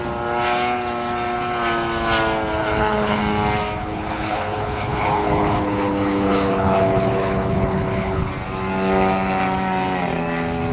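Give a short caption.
Single-cylinder two-stroke RCGF 55cc gas engine and propeller of a giant-scale RC aerobatic plane in flight. The note rises and falls with throttle changes and the plane's passes.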